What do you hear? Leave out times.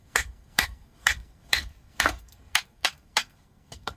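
Knife being batoned with a wooden mallet through a stick of firewood on a stump to split kindling: sharp wooden knocks in quick runs of several, with short pauses between runs.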